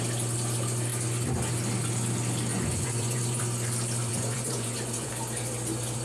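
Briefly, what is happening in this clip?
Water pump of a homemade canister filter humming steadily, with water running through the filter and tank.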